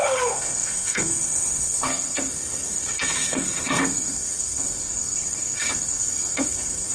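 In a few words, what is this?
rooster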